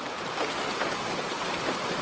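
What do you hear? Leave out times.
Heavy rain mixed with small hail pelting wet pavement.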